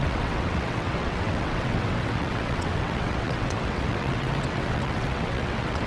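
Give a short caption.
Steady rush of a nearby river, with a few faint crackles from a wood campfire scattered through it.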